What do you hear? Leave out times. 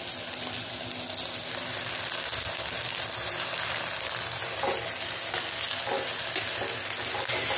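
A large potato tikki coated in cornflour frying in hot refined oil, sizzling steadily with fine crackles.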